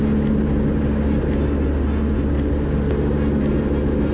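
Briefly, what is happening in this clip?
Cessna 172's piston engine and propeller running at a steady cruise setting, heard from inside the cabin as a constant, even drone.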